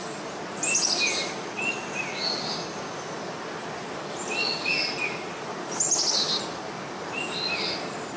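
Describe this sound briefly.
Birds calling and singing.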